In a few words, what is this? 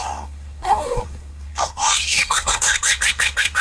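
laughter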